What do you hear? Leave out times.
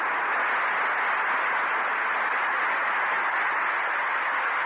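Studio audience applauding steadily at the close of a live broadcast, heard through the narrow, dull sound of an old radio transcription.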